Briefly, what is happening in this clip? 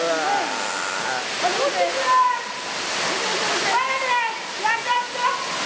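Steady rush of a waterfall pouring into a rock pool, with several voices calling out and shouting over it.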